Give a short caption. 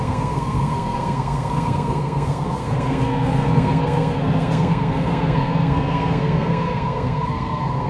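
Kawasaki Nippon Sharyo C751B metro train running at speed, heard from inside the car: a steady motor drone and whine over the rumble of wheels on rail.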